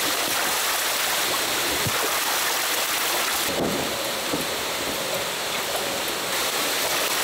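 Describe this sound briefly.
Loud, steady rain-like splashing and churning of water in an eel tank, as a dense mass of freshwater eels writhes at the surface around lumps of paste feed.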